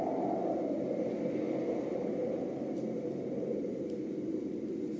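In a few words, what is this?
sound effect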